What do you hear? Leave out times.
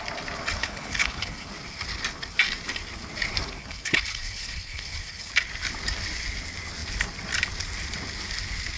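Cross skates with pneumatic tyres rolling over loose gravel, a steady crunching hiss.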